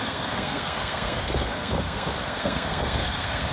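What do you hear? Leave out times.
Twin-turbine Eurocopter EC135 medical helicopter running on the ground, with a steady turbine whine over the rotor noise.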